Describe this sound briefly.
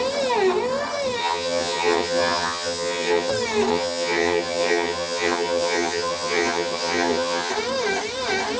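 Handheld angle grinder cutting into a granite countertop for a sink opening.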